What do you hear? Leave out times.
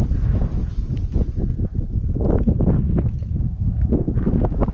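Wind buffeting the microphone in a steady low rumble.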